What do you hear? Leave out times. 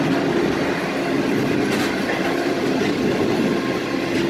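Pacific National 82 class diesel-electric locomotive passing.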